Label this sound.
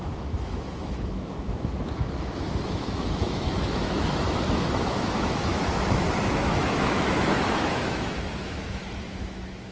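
ocean surf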